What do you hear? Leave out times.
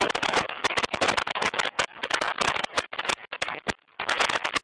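Wind buffeting the microphone of a bike-mounted camera at road speed: a loud, choppy rush of noise that keeps cutting in and out.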